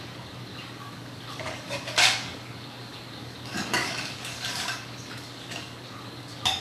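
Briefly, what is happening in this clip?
Metal scoop digging into a bowl of ice cubes and tipping ice into tall glasses.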